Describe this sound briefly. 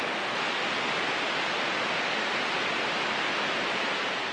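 Steady rushing of a waterfall cascading over rocks, the Lower Falls of Wallace Falls, as a dense even hiss of white water.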